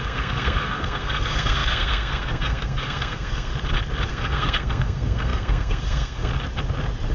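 Wind buffeting the microphone over a steady rush of water along the hull of a small sailboat heeling under sail.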